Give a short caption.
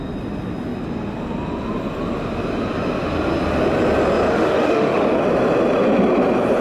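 Alstom Citadis tram approaching and passing close by on street track. The running noise of wheels on rails grows steadily louder and is loudest as the tram goes past.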